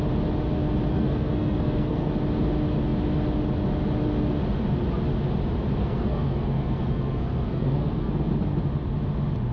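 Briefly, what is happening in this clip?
Cabin sound of a 9ff-tuned Porsche 911 (991.2) Turbo S at high speed: the twin-turbo flat-six drones under heavy road and wind noise.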